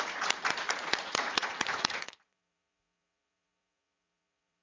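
Audience applauding, a dense patter of many hands clapping, that cuts off abruptly about two and a half seconds in, leaving near silence.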